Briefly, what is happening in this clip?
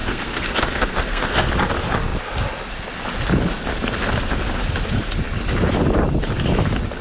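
Mountain bike being ridden fast down a woodland trail: wind buffeting the microphone over the rumble of tyres on leaf-covered dirt, with frequent knocks and rattles as the bike goes over bumps.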